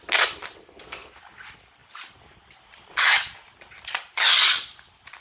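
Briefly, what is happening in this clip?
Brown packing tape being pulled off the roll in a string of about twenty short, loud, screechy rips, coming in irregular bunches.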